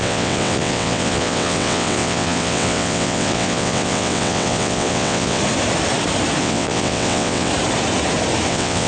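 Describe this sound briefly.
Steady rushing of water from a nearby river and waterfall, with a few light footfalls on a dirt trail.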